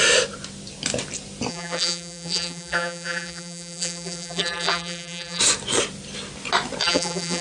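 Close-miked chewing and wet mouth smacks as a balut (fertilized duck egg) smothered in chopped chilies is eaten from a metal spoon, with a few sharp clicks of the spoon and breathy sounds in between.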